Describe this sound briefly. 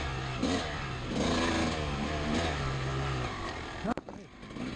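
Vintage dirt bike engine running under throttle on a rough trail, its pitch stepping up and down as the revs change.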